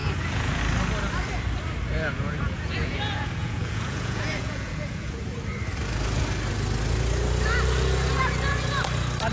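Shouts and calls of footballers and onlookers across an outdoor pitch, over a steady low rumble that swells for a couple of seconds past the middle. Two sharp knocks come close together near the end.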